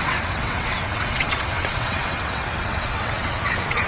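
Steady high-pitched hiss of water running from a garden hose.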